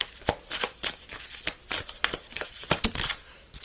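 A tarot deck being shuffled in the hands: an irregular run of short card clicks, several a second.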